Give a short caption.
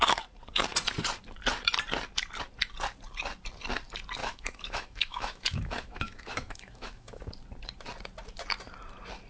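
Close-miked crunching and chewing of a raw green chili pepper.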